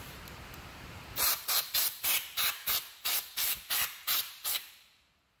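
Compressed-air blow gun fired in about eleven short hissing blasts, about three a second, starting about a second in.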